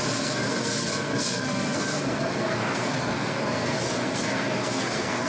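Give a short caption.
Aluminium foil crinkling in short bursts as it is folded and wrapped around a large baked pastry, over a steady mechanical drone.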